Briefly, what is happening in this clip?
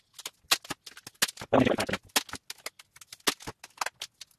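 Strips of polyethylene masking tape being ripped off, stretched and pressed down over a thin plastic membrane.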